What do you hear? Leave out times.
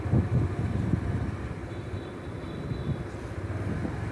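Road traffic noise heard from a moving motorcycle passing a queue of heavy trucks: a steady low engine hum under road noise.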